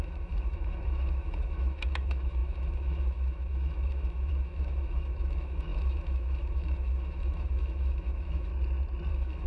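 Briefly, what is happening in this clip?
Wind rushing over the microphone of a handlebar-mounted action camera on a road bike moving at speed, with tyre and road noise underneath.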